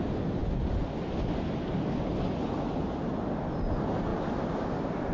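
Ocean surf breaking and washing up the beach, a continuous rushing noise, mixed with wind buffeting the microphone in uneven gusts.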